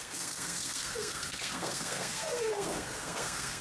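Hose spray nozzle running, water hissing steadily as it sprays onto a dog standing in a bathtub. A brief falling whine cuts in about three-quarters of the way through.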